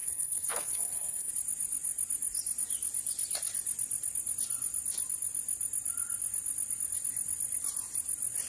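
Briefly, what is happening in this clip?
A high, fast-pulsing insect trill runs steadily throughout.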